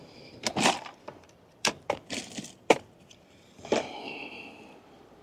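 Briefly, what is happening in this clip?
Fishing gear being handled.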